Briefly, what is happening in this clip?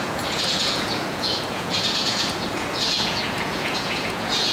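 Small birds chirping.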